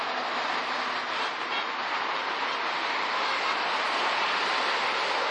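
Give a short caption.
Steady rush of dense multi-lane freeway traffic passing below.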